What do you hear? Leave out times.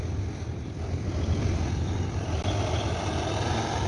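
Wind rumbling on the microphone over the wash of surf.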